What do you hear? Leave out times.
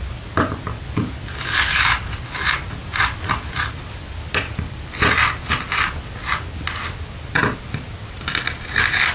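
Phillips screwdriver being pushed and twisted through clear grip tape into a skateboard deck's truck-mounting holes: faint, irregular scraping and crunching as the gritty tape is punctured and ground open.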